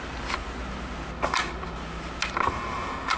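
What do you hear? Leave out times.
Handling noise from a camera being adjusted and pulled back to reframe a page: a dozen or so light clicks and taps at irregular intervals.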